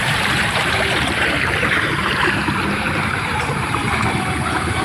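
Small roadside stream, swollen by a night of heavy rain, flowing fast: a steady sound of running water.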